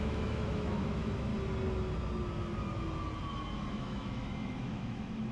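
Oneida 5 hp Dust Gorilla Pro cyclone dust collector, switched off by its remote and winding down: loud rushing air with a motor whine that slowly falls in pitch as the impeller slows.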